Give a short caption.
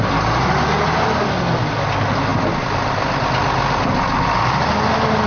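John Deere cable skidder's diesel engine working hard, its revs rising and falling again and again as the front blade pushes dirt and stumps.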